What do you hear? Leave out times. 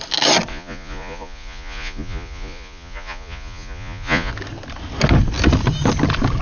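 Scattered knocks, clicks and a short rustle from someone moving about on a bass boat's carpeted bow deck.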